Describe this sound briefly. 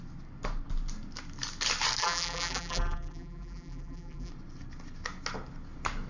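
Trading cards and foil pack wrappers being handled.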